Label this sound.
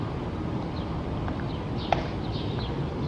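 footsteps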